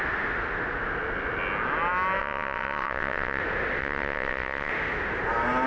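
A steady rushing noise with a single animal call about two seconds in, lasting about a second, and another rising call starting near the end.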